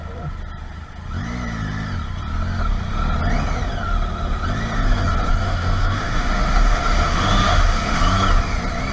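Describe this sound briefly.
Triumph Tiger 800's three-cylinder engine revving up and easing off again and again over rough ground.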